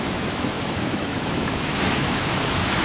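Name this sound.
ocean waves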